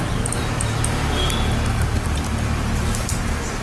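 Steady low background hum with a few faint, sparse clicks of a computer mouse and keyboard while an equation is copied and pasted.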